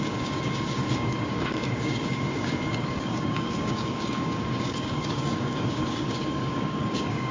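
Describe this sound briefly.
Metal parts of an old air compressor clinking and tapping as they are handled during disassembly.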